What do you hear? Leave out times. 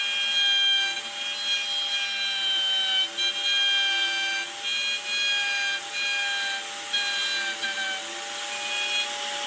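Handheld plunge router running at speed and cutting a shaped recess into a solid wooden block: a steady high motor whine over the hiss of the bit chipping wood, its pitch dipping and wavering as the cutter takes load.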